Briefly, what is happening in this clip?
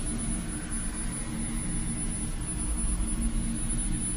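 Eerie ambient drone.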